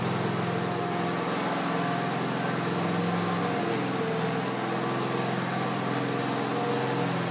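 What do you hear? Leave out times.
Propane-powered high-speed floor burnisher's small engine running steadily as the pad spins on polished concrete.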